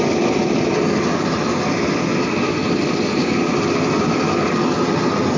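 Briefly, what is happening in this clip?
Propane weed-burner torch burning steadily, its gas flame making a continuous rushing noise.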